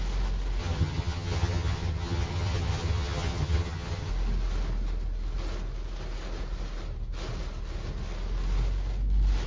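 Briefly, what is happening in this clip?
Hailstones and heavy rain pelting a car's roof and windscreen, heard from inside the car as a dense clatter of hard hits. Under it runs a low rumble that swells several times.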